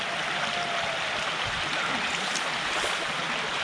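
Stream water flowing steadily.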